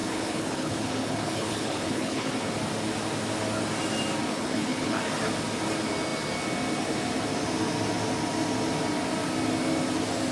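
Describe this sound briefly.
Steady hum of the electric motors and fans of powered machine-shop equipment.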